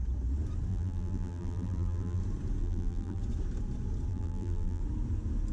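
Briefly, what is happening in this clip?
Car engine and road rumble heard from inside the cabin while driving.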